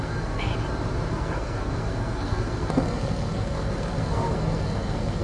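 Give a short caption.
Steady low rumble of a moving tour bus heard from inside the cabin.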